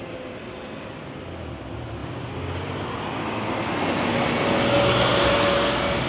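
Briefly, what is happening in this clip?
A car passing close by on the street.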